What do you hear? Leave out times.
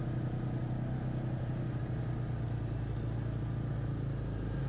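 ATV engine running steadily at trail-riding speed, a constant loud drone that barely changes in pitch.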